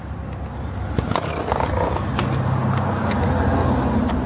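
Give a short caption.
Rumbling and scraping handling noise as a hand-held camera is moved about under a workbench stand.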